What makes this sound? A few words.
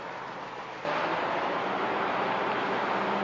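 tow truck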